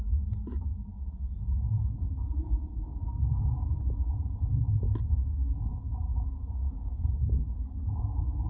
Utena, Lithuania, footbridge
4 contact microphones on various parts of a footbridge
June 2018